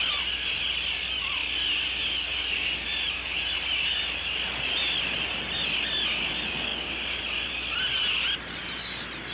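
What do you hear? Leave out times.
A tern colony calling.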